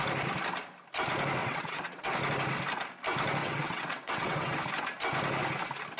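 Polaris 600 XLT two-stroke triple being cranked over for a compression test on the hot engine, in about six strokes roughly a second apart, each a loud noisy burst with a short break between; the gauge climbs to about 120 psi.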